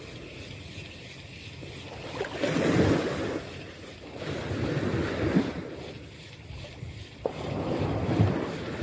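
Wind buffeting the microphone in gusts, about three swells, over the wash of small waves in shallow sea water. A single short click comes about seven and a half seconds in.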